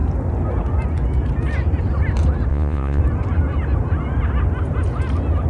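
A large flock of migratory waterbirds calling all at once: many short, overlapping honking calls over a steady low rumble.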